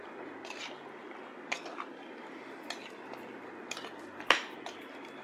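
Raw beef chunks being mixed by hand with yogurt, spice pastes and mustard oil in a steel bowl: wet squelching with scattered sharp clicks, the loudest about four and a half seconds in.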